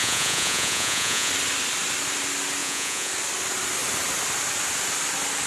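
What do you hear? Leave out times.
Garlic colour-sorting line running: the vibrating feeder and conveyor machinery give a steady mechanical noise with a faint hum.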